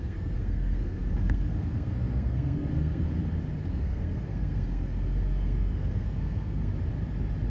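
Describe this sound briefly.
Car cabin noise while driving: a steady low rumble of engine and road noise heard from inside the car.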